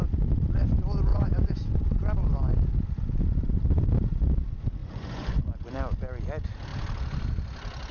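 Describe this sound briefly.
Motorcycle riding along, its engine heard under a heavy, steady rumble of wind noise on the rider's external microphone with the helmet visor open.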